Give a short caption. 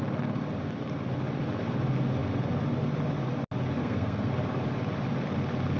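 Helicopter hovering, with a steady rotor and engine noise.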